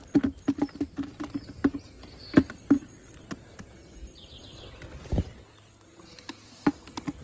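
Slatted matapi shrimp trap being handled and knocked about on grass: a quick run of irregular taps and rattles for the first three seconds, then a few scattered knocks and a single low thud about five seconds in.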